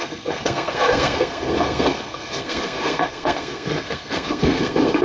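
Rustling and small knocks of items and packaging being pushed back into a cardboard gift box, an irregular run of crinkles and taps.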